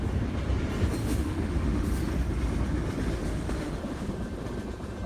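Double-stack intermodal freight cars rumbling and clattering over the rails as they pass, with a few brief high metallic squeals about one and a half seconds in. The rumble fades over the last few seconds as the end of the train goes by.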